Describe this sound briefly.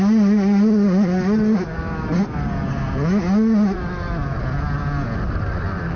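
Yamaha YZ125 two-stroke single-cylinder engine running under a riding motocross bike, revving up and falling back again and again as the throttle is worked.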